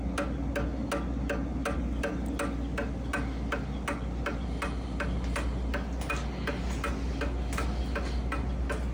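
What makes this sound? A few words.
mantel clock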